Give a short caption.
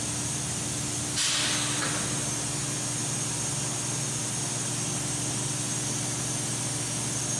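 Steady hum of running industrial machinery with a constant hiss, plant noise around a thermoforming machine.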